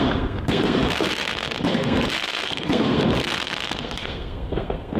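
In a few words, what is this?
fireworks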